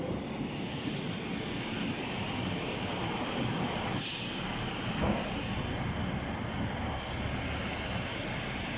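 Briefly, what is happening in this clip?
Class 156 Sprinter diesel multiple unit running slowly into the platform and braking: steady engine and wheel noise with a high brake hiss, and four sharp clicks.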